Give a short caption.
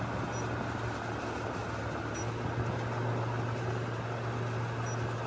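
Marq 1.5-ton window air conditioner running: a steady low hum with the even rush of its fan blowing air.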